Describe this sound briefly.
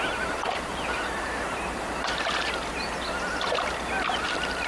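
A wolf howl.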